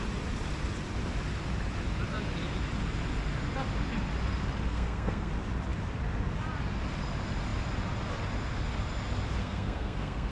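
Steady outdoor city background noise: a low rumble of distant traffic with wind on the microphone.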